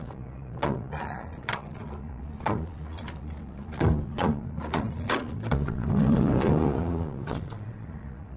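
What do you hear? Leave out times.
Handling noises at a work van's side door: a run of sharp clicks and clanks.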